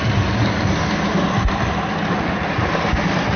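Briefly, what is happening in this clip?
Lima model train, the SNCF BB 25175 locomotive with its coaches, running along the track.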